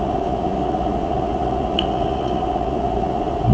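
Steady background hum and hiss with a constant tone in it, with one faint click about halfway through.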